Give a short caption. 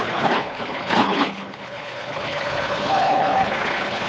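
John Deere compact tractor's diesel engine running steadily while working, with a few sharp knocks along the way.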